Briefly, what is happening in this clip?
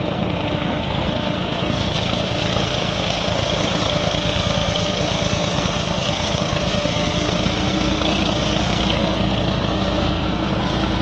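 Massey Ferguson tractor's diesel engine running steadily under load as it drives a tube-well pump through a wooden pulley, with water gushing from the pump's outlet pipe into a brick tank.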